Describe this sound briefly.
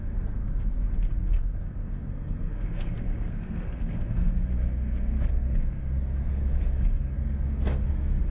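Car driving along a road: a steady low rumble of road and engine noise, with a few short clicks.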